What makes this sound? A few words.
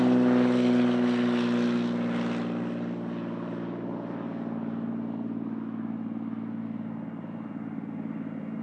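light aircraft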